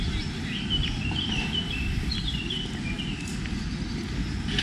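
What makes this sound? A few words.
bird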